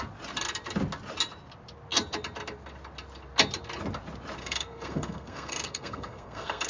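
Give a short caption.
Ratchet spanner clicking in repeated short runs as a socket turns a nut on an exhaust clamp.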